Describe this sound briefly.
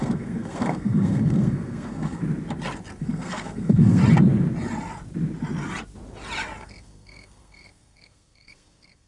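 Sword blades being sharpened: repeated rough scraping strokes of steel on stone.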